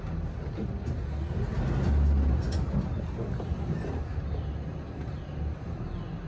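Pickup truck engine running as the truck creeps along slowly with a dumpster trailer in tow, a steady low rumble that swells into a louder low thump about two seconds in.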